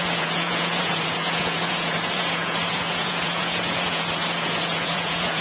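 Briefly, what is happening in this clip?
Tow boat's engine running steadily under way, a constant low hum under the rush and splash of water churning in the wake.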